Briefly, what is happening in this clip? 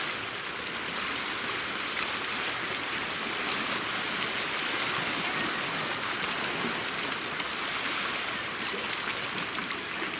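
Small sea waves washing and lapping over a rocky shoreline, a steady rush of water.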